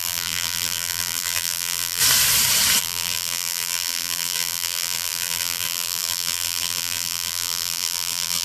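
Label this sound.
frying bacon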